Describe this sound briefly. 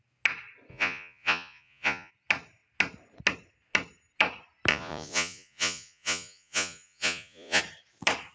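Hammer blows on wood: a few strikes, a short pause with lighter taps.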